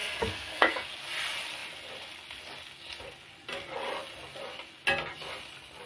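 Steel spatula stirring a thin mustard-and-poppy-seed gravy in a kadai, scraping and knocking against the pan a few times, over a light sizzle that fades as the freshly added water heats.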